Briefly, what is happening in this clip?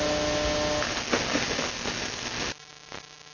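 Steady electrical hum and hiss on the recording.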